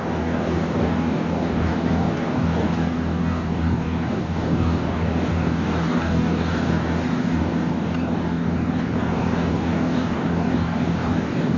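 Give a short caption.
A ship's engine drones steadily at constant speed, a low even hum, under the wash of water and wind buffeting the microphone.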